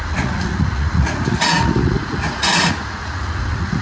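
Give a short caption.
Machinery running steadily while chains take up under a winch pull on a seized tracked machine.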